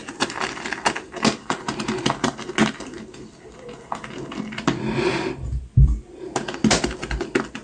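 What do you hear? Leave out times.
Wet boar-bristle shaving brush being swirled and scrubbed on a puck of shave soap in a ceramic bowl, loading the brush: a faint, busy run of scratchy squishing with many sharp clicks and taps.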